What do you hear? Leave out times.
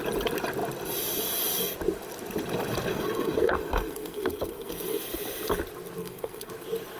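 Scuba breathing heard underwater: several hissing inhalations through a regulator and gurgling bursts of exhaled bubbles, with a few sharp clicks.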